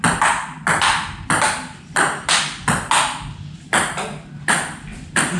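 Table tennis rally: the plastic ball clicks sharply and quickly in turn off the table top and the players' bats, about two to three hits a second, with a short pause a little after halfway.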